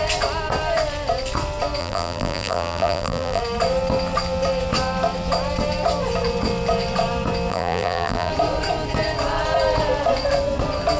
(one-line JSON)
{"title": "Moscow, Filevskaya naberezhnaya - Hare Krishnas in the Rain", "date": "2011-08-20 20:10:00", "description": "Hare Krishnas, Park, Quay, Rain\nMarantz PMD-661 int. mic.", "latitude": "55.74", "longitude": "37.46", "altitude": "131", "timezone": "Europe/Moscow"}